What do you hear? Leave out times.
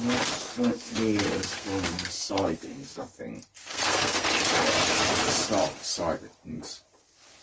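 Birds cooing, pigeon- or dove-like, over a rough noise that drops out briefly a few times.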